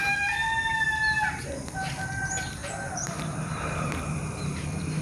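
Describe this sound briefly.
A rooster crowing.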